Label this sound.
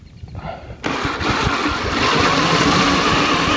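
power drill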